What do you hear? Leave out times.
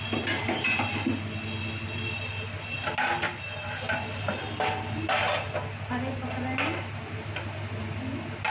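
Stainless-steel lids and a ladle clanking against steel pots on a gas stove: about ten sharp metal knocks, some with a brief ring, over a steady low hum.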